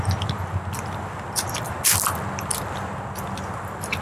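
Footsteps in flip-flops on loose gravel: sparse, quiet crunches, one louder about two seconds in.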